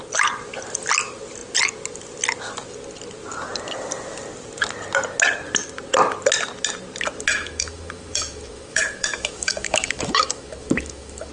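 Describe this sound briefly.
Close handling noise.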